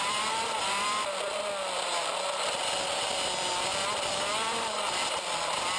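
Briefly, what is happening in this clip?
Shifter kart's two-stroke engine heard from on board at racing speed, its pitch climbing again and again as it accelerates out of corners and falling back between.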